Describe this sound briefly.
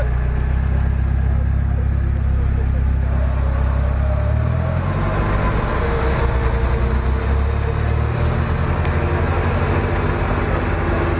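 Toyota 4Runner's engine running hard under load as the truck crawls through deep mud, the revs rising and falling with the throttle.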